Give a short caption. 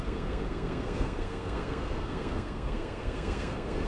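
Wind rushing over the microphone with a Yamaha Aerox scooter's engine running underneath, riding steadily at road speed.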